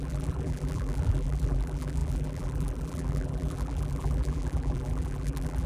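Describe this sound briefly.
Steady low rumble of road noise inside a car driving at highway speed on wet pavement.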